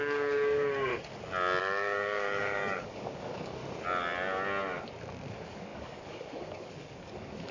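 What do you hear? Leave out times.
Cape buffalo in a herd lowing.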